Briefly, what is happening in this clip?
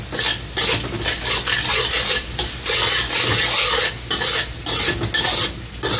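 Spatula scraping and stirring chopped shallots and garlic as they sizzle in oil in a wok, being sautéed until fragrant and golden.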